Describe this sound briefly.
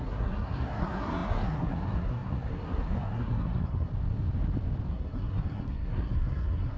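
A car driving at speed: a steady low rumble of road and wind noise, with a few brief swells.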